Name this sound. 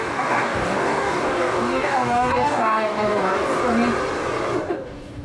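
voices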